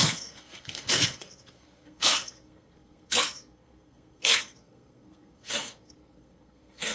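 Kitten sneezing over and over: seven short, sharp sneezes about a second apart, the last two fainter.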